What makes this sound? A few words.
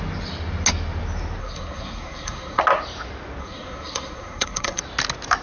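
keyboard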